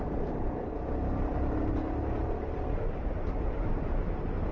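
Bajaj Pulsar 220F single-cylinder motorcycle ridden over a rough stretch of road, heard from the rider: a heavy wind rumble over the engine's note, with a few light clicks. The engine's note drops away about three seconds in.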